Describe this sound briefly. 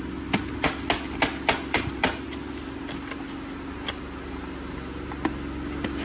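ASMR tapping: a thin stick tapped on a plastic Polly Pocket unicorn toy in quick runs of sharp clicks.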